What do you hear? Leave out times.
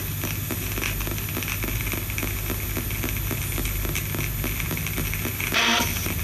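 P-SB7 spirit box radio sweeping down the AM band in reverse.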